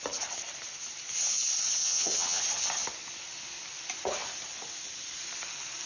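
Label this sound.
frying food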